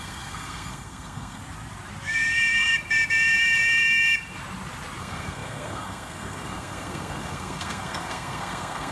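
The steam whistle of a 7¼-inch gauge Tich miniature steam locomotive, blown twice: a short blast, then a longer one of about a second, both on a steady multi-note pitch. Afterwards a steady rushing noise grows gradually louder.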